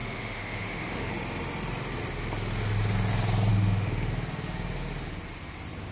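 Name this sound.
car engine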